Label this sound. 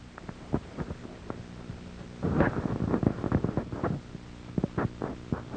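electrical hum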